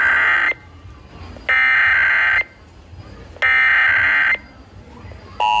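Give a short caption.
Emergency Alert System test on AM radio, heard through a Midland weather radio's small speaker.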